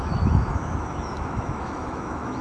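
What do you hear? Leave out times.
Outdoor background noise at a marsh pond: a low, uneven rumble with a few brief swells, and faint high-pitched chirps in the distance.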